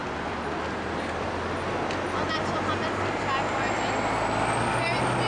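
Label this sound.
traffic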